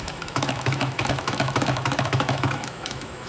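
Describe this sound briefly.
Immersion stick blender pulsed in cold process soap batter.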